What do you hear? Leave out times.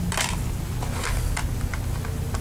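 Hard plastic DVD cases being handled: irregular sharp clicks and clacks, some loud, over a steady low hum.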